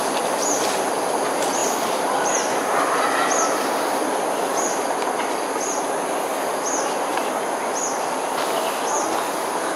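Outdoor park ambience: a steady high insect drone and a short, thin, high chirp repeating about once a second, over constant background noise.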